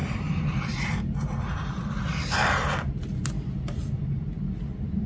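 Felt-tip marker drawing on sketchbook paper: a few soft scratchy strokes over about three seconds, the last the loudest, followed by a few light clicks, over a steady low hum.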